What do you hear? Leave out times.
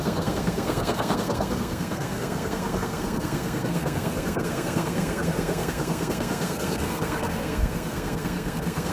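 Steam hissing from a standing express steam locomotive.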